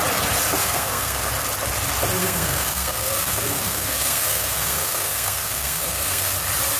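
Tomato purée and golden-fried onions sizzling steadily in hot oil in a non-stick kadai as they are stirred with a wooden spoon.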